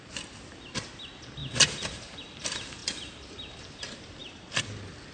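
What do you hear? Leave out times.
Weed stems snapping and rustling as they are pulled up by hand.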